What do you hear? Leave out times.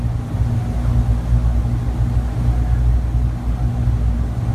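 Steady drone of a B-29 Superfortress's four Wright R-3350 radial engines heard from inside the glazed nose on final approach: a loud low hum with a few held tones.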